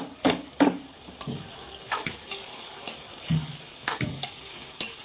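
A ladle stirring diced bottle gourd in a metal karahi, knocking and scraping against the pan in a quick run at first, then now and then, over a low sizzle of frying.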